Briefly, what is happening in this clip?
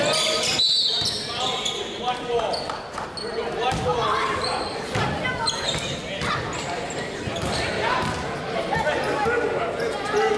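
Indoor basketball game: a basketball dribbling and bouncing on a hardwood gym floor, sneakers squeaking, and players calling out, all ringing in a large echoing gym.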